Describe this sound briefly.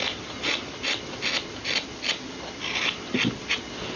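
Carving knife paring thin shavings off a green sycamore cup.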